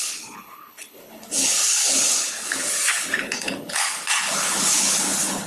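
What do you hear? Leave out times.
Rubbing and rustling of hands handling the scooter's plastic deck parts and cables, over a hiss.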